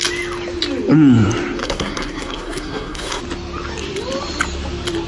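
Crunchy nacho-topped pizza being bitten and chewed, with sharp crunches and clicks, the loudest just after the start. A short, loud falling vocal sound comes about a second in.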